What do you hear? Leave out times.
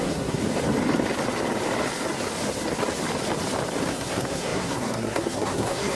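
Sled sliding fast over packed snow.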